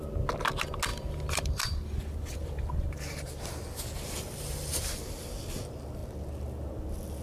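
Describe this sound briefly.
Kidd 10/22 semi-automatic rifle firing .22 LR Norma Tac-22.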